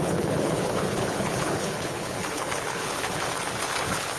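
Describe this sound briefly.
Steady rain falling.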